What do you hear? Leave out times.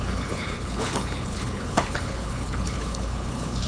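A few faint clicks of a metal fork against the dish as baked macaroni is scooped up, over a faint steady high hum.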